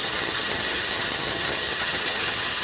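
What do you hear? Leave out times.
MIG (MAG) welding arc running a continuous seam weld along a joint between steel plates, a steady, even arc noise with no breaks. The weld is being laid with wrong gun and travel angles, which gives an excessive heat zone.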